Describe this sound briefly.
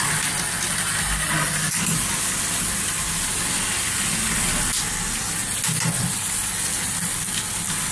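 Model train running on the layout's track: a steady faint hiss and low hum.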